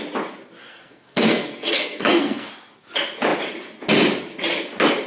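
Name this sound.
barbell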